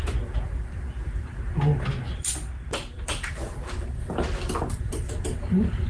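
Scattered sharp clicks of a wrench working the connecting-rod bolts of a Ford 351 Cleveland V8 as they are torqued, coming irregularly several times over a few seconds.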